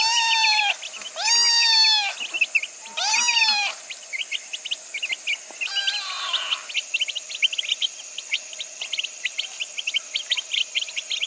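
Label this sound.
kitten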